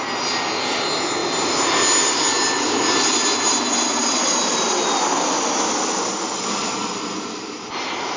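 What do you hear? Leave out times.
Jet aircraft engine noise, a loud steady rush with a whine that falls in pitch.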